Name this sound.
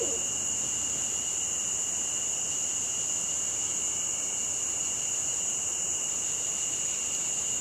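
owl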